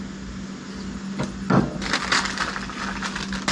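Scattered sharp clicks and knocks of small items being handled, a syringe, a medicine vial and things set on a wooden table, with one louder knock a little under one and a half seconds in. A steady low hum runs underneath.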